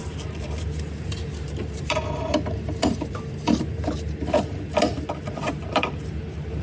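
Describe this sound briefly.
Small electric screwdriver running steadily as it backs out the inverter's cover screws.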